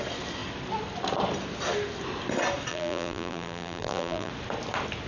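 A spatula scraping and knocking against a kadai as cooked spring onion stir-fry is tipped out onto a plate: scattered light scrapes and taps with a few short clinks.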